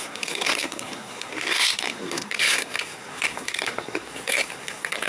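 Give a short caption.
A puppy dragging and knocking a thin plastic plant pot across concrete paving stones: irregular crackling, scraping and clattering of the plastic on the stone.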